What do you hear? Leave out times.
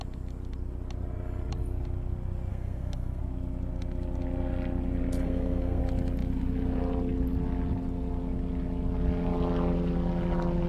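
A droning engine passing by.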